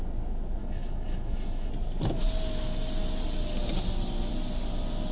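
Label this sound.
electric motor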